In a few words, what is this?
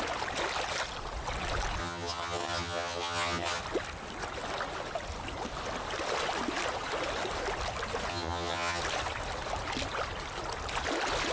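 stream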